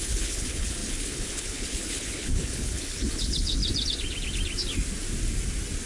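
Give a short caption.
Steady outdoor noise with wind rumbling on the microphone and a high hiss.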